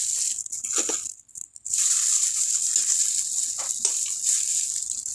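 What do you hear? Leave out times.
Soft eating sounds: faint clicks and rustles of plastic-gloved fingers picking apart a fried tilapia, and chewing, over a steady high hiss.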